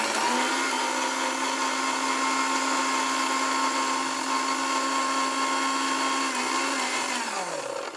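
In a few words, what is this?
mixer grinder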